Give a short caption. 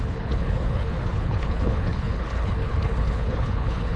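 Wind rushing over the microphone of a moving cyclist's camera, a steady low rumble.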